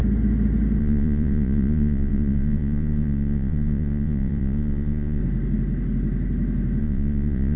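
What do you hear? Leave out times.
Ursus C-355 tractor's diesel engine running steadily while pulling a two-furrow mouldboard plough through heavy soil.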